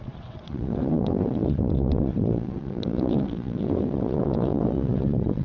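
Swells of rustling, handling noise, with a few faint clicks, as the landed RC helicopter is picked up and carried; the rotor is not running.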